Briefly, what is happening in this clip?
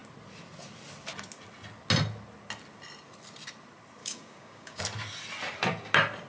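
Kitchen handling sounds: a string of sharp knocks and clatters as a metal wire oven rack and a glass plate are set down on a countertop and baked tarts are moved onto the plate.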